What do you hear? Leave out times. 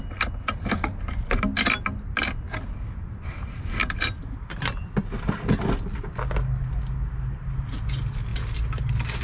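Metal wrench clinking against the nuts and studs of a diesel heater's metal mounting plate as the nuts are tightened.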